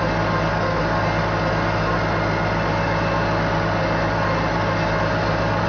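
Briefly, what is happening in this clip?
McCormick F-series orchard tractor's diesel engine running steadily while it tows an implement earthing up soil along rows of newly planted apple trees. The engine note holds even throughout.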